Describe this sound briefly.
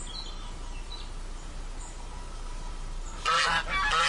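Roosting flying foxes.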